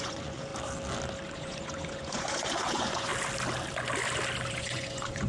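Water splashing as a hooked largemouth bass thrashes at the surface beside the boat and is lifted out, loudest around the middle. A faint steady whine runs underneath, and a dull thump comes near the end.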